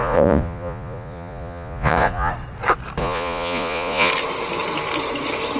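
A few sharp knocks from handling at the table, then, about three seconds in, a kitchen faucet starts running steadily as a freshly gutted brown trout is rinsed under the stream.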